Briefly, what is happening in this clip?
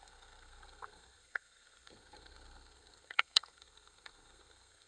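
Underwater sound through a camera housing towed behind a trolling boat: scattered sharp clicks and knocks over a faint steady whine.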